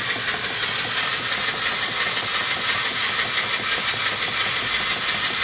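Small mill steam engine with a 3-inch bore and 4-inch stroke running steadily at about 200 RPM, driving an alternator that charges a battery, with a steady loud hiss of exhaust steam blowing out of its exhaust hose.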